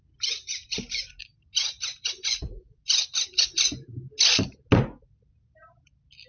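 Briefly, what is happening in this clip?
Pills rattling inside the Pilleve dispenser's plastic pill bottle in quick groups of about four rattles.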